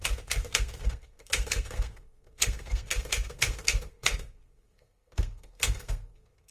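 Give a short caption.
1956 Smith-Corona Silent-Super manual typewriter being typed on: quick runs of key and typebar strikes against the paper.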